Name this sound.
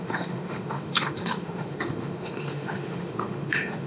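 chewing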